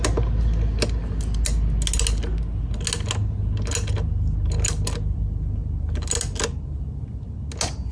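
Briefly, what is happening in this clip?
Gear oil dripping from the drain hole of a Honda Helix scooter's final drive into a plastic drain pan.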